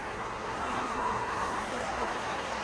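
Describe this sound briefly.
Steady outdoor traffic and car noise.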